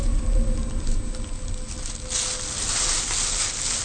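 Rustling and crinkling as something is handled, starting a little past two seconds in, over a low handling rumble.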